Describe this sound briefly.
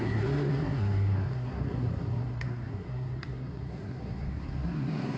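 Low rumble of passing motor traffic that swells and fades, with a few sharp clinks of a metal spoon against a bowl and a plastic sambal cup.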